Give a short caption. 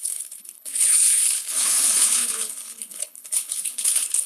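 Foil wrappers of Bowman Draft trading-card packs being torn open and crumpled by hand, crinkling and crackling continually.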